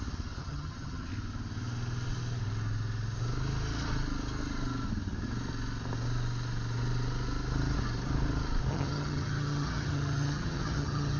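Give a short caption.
ATV engine running as the quad is ridden over a rough trail, its revs rising and falling with the throttle, with a few knocks from the machine over bumps.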